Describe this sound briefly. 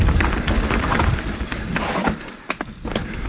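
Mountain bike riding down a rocky dirt singletrack, heard from a helmet camera: wind rumbling on the microphone with the clatter of tyres and bike over stones and roots.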